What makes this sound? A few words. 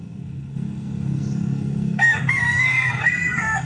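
rooster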